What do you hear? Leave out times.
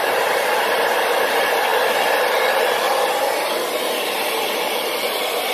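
Hair dryer running steadily, blowing wet acrylic paint across a canvas in a Dutch pour. Its loudness shifts as it is moved about.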